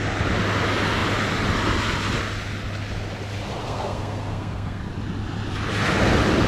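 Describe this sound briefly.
Small waves breaking and washing up a sandy beach.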